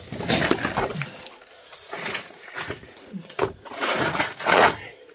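Pointed trowel scraping and spreading plaster on a concrete-block wall in a few separate strokes, the loudest near the end.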